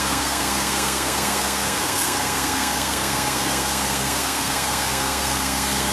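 Steady room noise: an even hiss with a low hum and a thin, faint, steady high tone.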